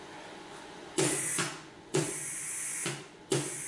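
MIG welder torch triggered three times with the gas bottle open. Each pull starts with a sharp click, and the argon-CO2 shielding gas hisses from the nozzle along with the wire feed motor for about a second.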